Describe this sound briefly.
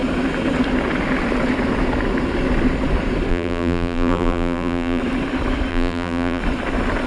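Wind buffeting the microphone of a mountain biker riding a dirt fire road, mixed with the steady rolling noise of the bike, with a constant low hum running under it.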